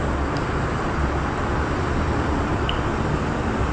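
Steady background rumble of road traffic, even in level throughout, with a couple of faint ticks.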